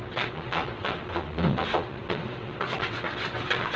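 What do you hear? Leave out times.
Hands working flour in a large stainless-steel mixing bowl, knocking and scraping against the metal sides.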